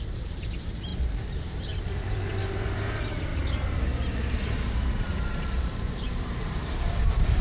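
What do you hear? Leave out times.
Wind buffeting the microphone with a heavy, unsteady low rumble.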